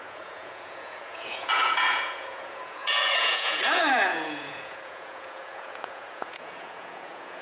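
A ceramic serving plate scraping and clinking on the counter as it is shifted, twice, the second scrape ending in a squeal that falls in pitch; two light ticks follow.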